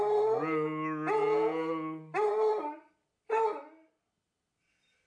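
Basset Hound howling: one long wavering howl, with a man's low sung note held under it, then two short howls that fall away in pitch, and it stops.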